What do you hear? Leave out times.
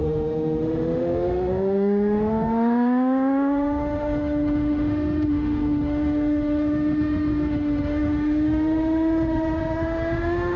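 2014 Kawasaki ZX-10R's inline-four engine heard onboard at speed over steady wind rush.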